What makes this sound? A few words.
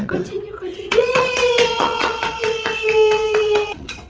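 clapping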